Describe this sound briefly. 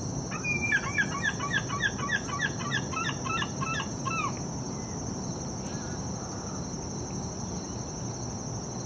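Insects give a steady, high-pitched drone throughout.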